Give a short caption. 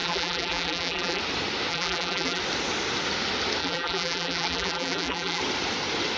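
Shallow river running over rocks in small rapids: a steady rushing and babbling of water.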